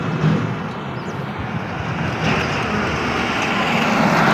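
Noise of a vehicle passing on the road, building to its loudest near the end.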